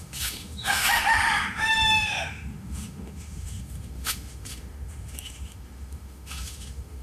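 A rooster crowing once, starting about half a second in and lasting under two seconds. A few faint clicks follow over an otherwise quiet background.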